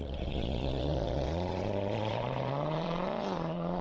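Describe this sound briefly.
Sports car engines accelerating hard through the gears: the engine note climbs and drops back at each upshift. There are three runs.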